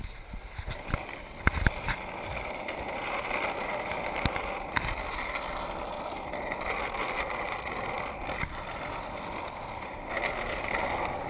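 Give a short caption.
Freebord wheels rolling over asphalt: a steady whirring rumble that swells and fades as the board carves and changes speed.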